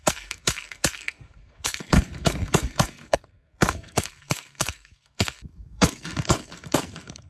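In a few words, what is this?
rifle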